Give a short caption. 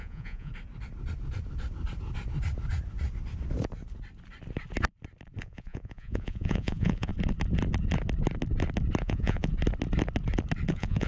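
A wire-haired fox terrier panting fast and very close, picked up by a GoPro strapped to its back, over a low rumble from the loosely mounted camera shifting on the harness.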